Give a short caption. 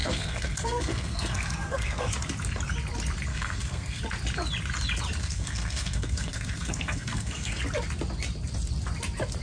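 A mixed flock of chickens and Muscovy ducks, with hens clucking and scattered bird calls throughout.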